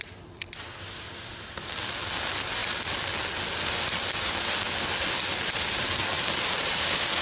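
Indoor silver spark fountains in a homemade five-fountain fan being lit: after two short clicks, a steady spraying hiss starts about one and a half seconds in and grows louder as more fountains catch.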